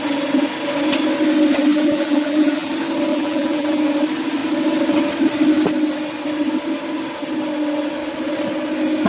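Electric concrete needle vibrator running steadily, its flexible-shaft poker down inside steel column formwork, compacting freshly poured concrete. A steady, even-pitched motor hum with a few faint knocks.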